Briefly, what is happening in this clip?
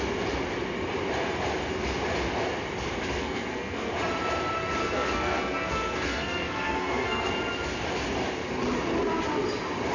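Hankyu 9000-series electric train pulling out of an underground station platform and running off into the tunnel, a continuous echoing rumble of wheels on rail with knocks over the joints.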